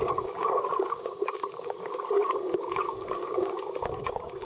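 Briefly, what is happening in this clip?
Muffled underwater noise picked up by a submerged camera.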